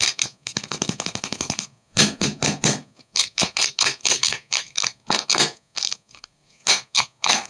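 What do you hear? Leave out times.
Crackling and crinkling of Kinder Joy egg packaging handled up close: the film wrapper being unwrapped and torn, and the foil lid being peeled off the plastic half-shell.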